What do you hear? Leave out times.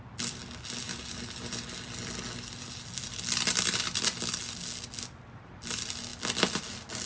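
Electric arc crackling from a Campbell Hausfeld 115-volt stick welder.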